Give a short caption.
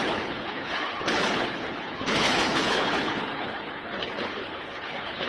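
Heavy gunfire in a street battle, very loud. The shots are so dense that they merge into a near-continuous crackle.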